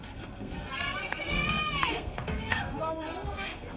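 Softball players' high-pitched shouted calls and cheers, a few drawn-out calls rising and falling in pitch, the loudest about a second in.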